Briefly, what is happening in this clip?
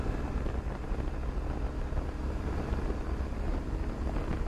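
BMW R 1250 GS's boxer-twin engine running steadily while riding, with wind rushing over the microphone.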